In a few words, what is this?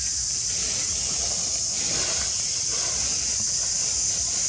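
insects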